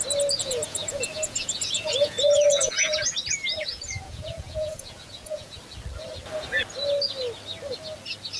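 Loten's sunbird nestlings begging with rapid, high chirps as the female feeds them, in two bouts: the first loudest about two seconds in, the second near the end. Underneath, a low cooing note repeats about twice a second.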